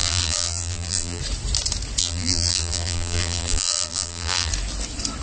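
Rolls of Mentos mints being torn open by hand, wrappers rustling and tearing, with scattered sharp clicks as the mints drop into a glass bowl.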